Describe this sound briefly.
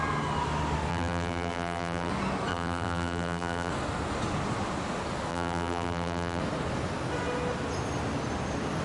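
Emergency vehicle siren wailing in slow rising and falling sweeps over steady city traffic noise.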